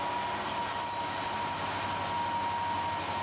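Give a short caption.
Freight train led by an EMD diesel locomotive rolling slowly past.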